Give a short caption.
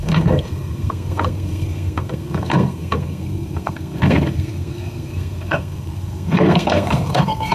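Water splashing and sloshing in a filled bathroom sink as toy trucks are pushed around underwater.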